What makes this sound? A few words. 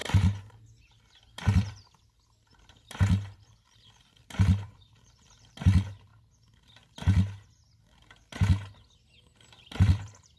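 pit bike engine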